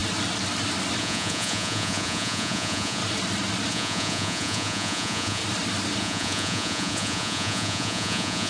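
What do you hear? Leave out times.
Beaten eggs sizzling steadily in hot oil in a non-stick frying pan, stirred and turned with a wooden spatula.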